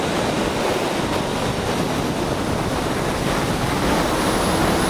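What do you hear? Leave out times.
Honda CBR600F3 sport bike's inline-four engine running at speed.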